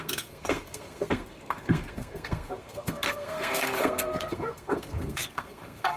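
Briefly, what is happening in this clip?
Scattered clinks and knocks of dishes, pots and utensils being handled.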